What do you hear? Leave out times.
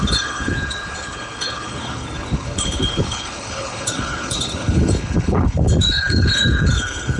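Tubular wind chime ringing in gusty wind, its tubes sounding in repeated clusters of clear, sustained notes.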